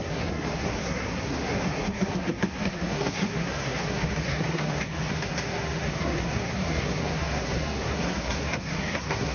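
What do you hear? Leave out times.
Metre-gauge steam locomotive 99 7240-7, a 2-10-2 tank engine, running along the track: a steady noise of wheels and running gear with frequent clicks from the rails.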